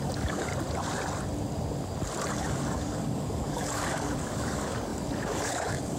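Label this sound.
waves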